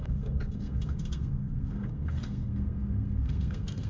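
Oil drain plug being threaded back into a Craftsman 208 cc snow blower engine and tightened with a 10 mm socket wrench: a few light metallic clicks and handling taps over a low steady rumble.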